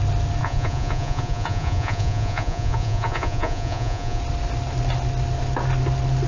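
Irregular light clicks and ticks, sometimes single and sometimes in quick runs of two to four, over a steady low hum.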